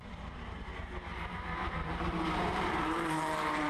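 Fox-body Mustang drift car's engine running hard at a steady pitch, heard from inside the cabin. It grows louder over the first two seconds, then holds.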